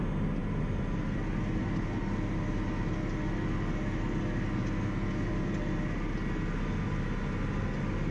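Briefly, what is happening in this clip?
Massey Ferguson 6480 tractor's six-cylinder diesel engine running steadily under load, heard from inside the cab as it pulls and drives a fertiliser spreader across a field.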